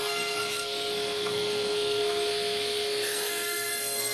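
Table saw running with a steady whine as its blade crosscuts a hollow walnut tube to length.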